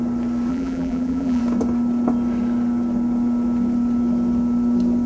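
Electric potter's wheel motor humming steadily as the wheel spins, with a couple of faint light ticks about two seconds in.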